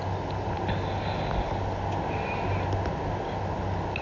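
Steady low background hum with a few faint light taps as a marker and ruler are worked against paper pattern sheets on a table.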